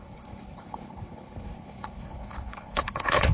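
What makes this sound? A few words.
water splash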